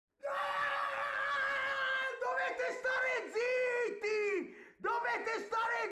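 A man yelling at full voice close to the microphone: one long held shout, then a run of short shouted syllables, each dropping in pitch at its end.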